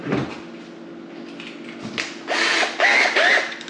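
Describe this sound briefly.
Power drill run in short spurts.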